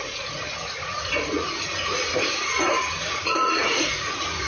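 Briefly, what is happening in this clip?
A perforated steel ladle scraping and clinking against an aluminium pot as it stirs sliced onions and ginger-garlic paste frying in oil, over a low steady sizzle.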